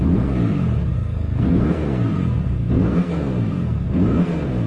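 2020 SSR SR300 dirt bike's single-cylinder four-stroke engine, newly fitted with a Lectron carburetor, blipped about four times. Each blip revs up and drops straight back to idle, taking the throttle cleanly without a bog.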